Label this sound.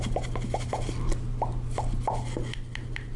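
mouth sounds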